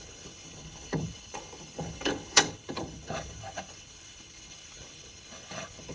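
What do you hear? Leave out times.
Wrench clicking and clinking in short irregular bursts as the stuck 19 mm nut is worked off a sway bar link stud, the stud held from spinning with a 5 mm Allen key.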